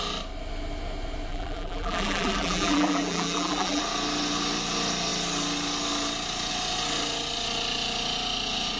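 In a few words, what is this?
wood lathe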